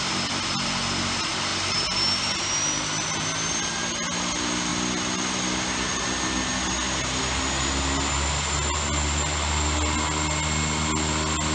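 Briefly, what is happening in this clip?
Pratt & Whitney PT6A-28 turboprop on a Piper Cheyenne II running on the ground with its cowling off, propeller turning.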